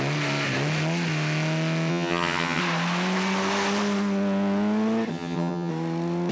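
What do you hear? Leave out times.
Rally car engines revving hard and accelerating away. The pitch climbs and drops back at each gear change, again and again.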